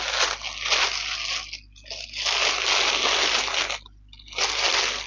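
Clear plastic packaging around a mesh screen door crinkling as it is handled and turned, in a few stretches with brief pauses between.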